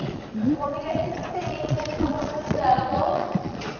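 Hoofbeats of a horse moving around an indoor arena on soft footing, with a person's voice speaking over them.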